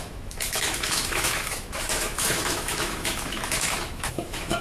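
Baking parchment crackling and rustling as it is peeled off the bottom of a baked sponge cake, in faint irregular crinkles.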